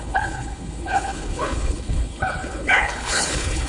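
A few faint, short animal calls, spaced about half a second to a second apart, from a distant animal, over a low steady rumble.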